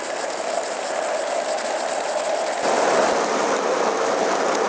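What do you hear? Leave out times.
Gauge 1 live-steam model of an A1 Pacific locomotive running past with rapid, even clicking over the track and a steady hiss.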